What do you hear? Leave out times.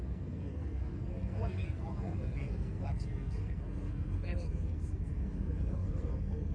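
Nissan GT-R's twin-turbo V6 passing close at a crawl.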